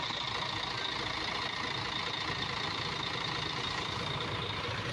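Mercedes-Benz O500RSD 2445 bus's rear-mounted diesel engine idling steadily and smoothly.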